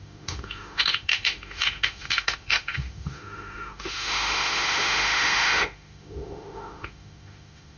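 Several short clicks and taps from handling a vape box mod and its tank, then a steady airy hiss lasting about two seconds from a hit on the vape.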